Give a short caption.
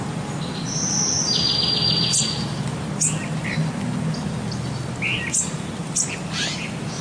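Birdsong.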